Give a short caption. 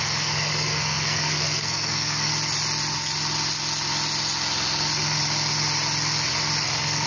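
Handheld electric power tool with a wire brush attachment running steadily while scrubbing rust and flaky paint off a boat's window frame.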